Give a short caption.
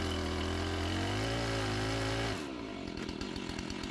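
Chainsaw in a chainsaw mill: a few short bursts.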